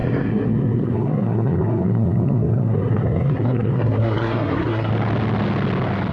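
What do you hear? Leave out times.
P-47 Thunderbolt fighters' Pratt & Whitney R-2800 radial piston engines running at takeoff power, a loud, steady drone with a deep hum, as the first pair of planes takes off.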